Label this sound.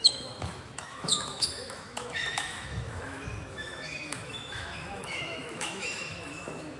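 table tennis ball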